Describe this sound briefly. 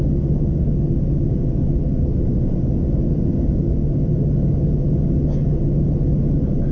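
Inside the cabin of a Boeing 737-700 taxiing: the CFM56-7B engines at taxi power give a steady low hum with a droning tone, over a continuous rumble.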